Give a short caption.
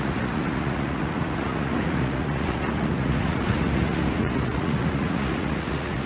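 Ocean surf breaking and washing toward the shore: a steady, even rushing noise.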